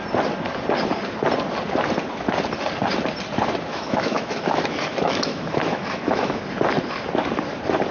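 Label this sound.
footsteps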